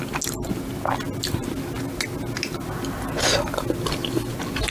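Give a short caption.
Close-miked chewing and wet mouth sounds of someone eating rose cream tteokbokki, the chewy rice cakes in a creamy sauce, with small irregular clicks as a wooden skewer picks at the pan and plate. A faint steady hum lies underneath.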